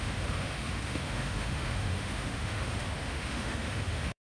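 Decorative fountain jets arcing into a pool, the water splashing steadily onto the surface, with a low rumble underneath. The sound cuts off suddenly near the end.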